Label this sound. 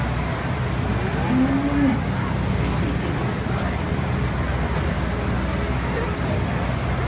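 cattle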